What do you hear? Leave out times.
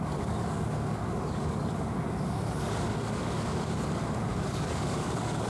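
Steady low rumble of a boat's engine under an even hiss of wind and water.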